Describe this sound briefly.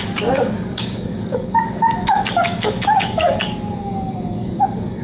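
Young Australian Shepherd puppy whimpering.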